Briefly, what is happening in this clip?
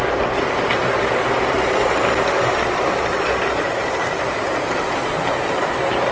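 Wrenn OO gauge West Country model steam locomotive hauling nine coaches at a steady speed: a continuous rumble of wheels on the track with a faint steady motor whine.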